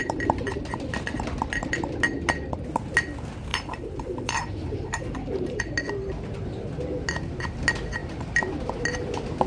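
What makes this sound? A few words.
mortar and pestle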